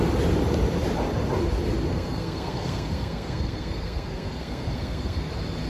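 MTR M-Train electric multiple unit running through the station without stopping. Its low rumble is loudest at the start and fades over the first two seconds as the train clears the platform, leaving a steadier, quieter background hum.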